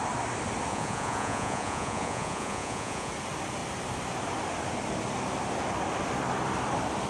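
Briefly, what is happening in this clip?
Steady rush of road traffic mixed with water pouring over the Fairmount Dam weir on the Schuylkill River.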